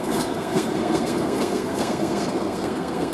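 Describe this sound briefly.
DR1A diesel multiple unit arriving at a station.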